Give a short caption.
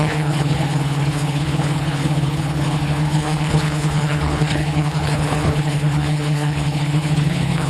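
A quadcopter's electric motors and propellers running in flight, heard from a camera mounted on its frame: a loud, steady buzz whose pitch wavers briefly several times.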